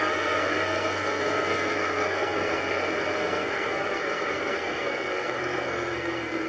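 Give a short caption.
Motorcycle engine pulling on the road under wind noise, its pitch climbing as it accelerates.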